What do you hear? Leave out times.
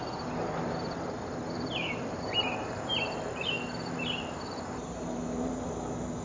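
Field insect chorus of crickets and katydids.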